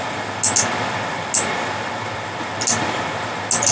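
About six sharp clicks from a computer's pointer button, some in quick pairs, over a faint steady hiss.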